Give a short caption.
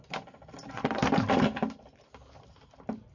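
Hard plastic clicking and clattering in several short bursts as a screwdriver pries the terminal cover off a refrigerator compressor and the cover is handled and set down on a wooden bench.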